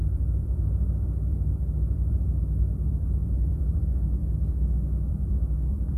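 Steady low hum of background noise, with no distinct events.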